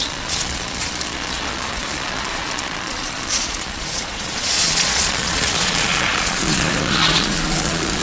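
Steady low rumble of road traffic. A wavering pitched sound rises and falls for about two seconds near the end.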